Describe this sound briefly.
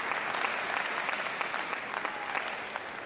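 Spectators applauding.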